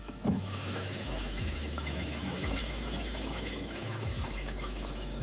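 A sharp click about half a second in as the air fryer's basket is pushed home, then hot oil in a deep pot sizzling steadily around frying chicken pieces.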